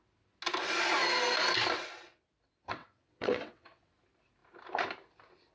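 Polaroid One600 instant camera ejecting a print: its film motor runs steadily for about a second and a half, with a click partway through. It is followed by three sharp plastic clicks of the camera body.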